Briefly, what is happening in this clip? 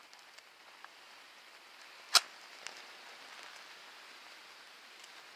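Small firelighter flames burning with a soft, even crackling hiss, broken by sharp clicks.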